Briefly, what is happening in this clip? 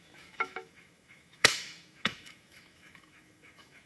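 Small hatchet chopping and splitting dry sticks.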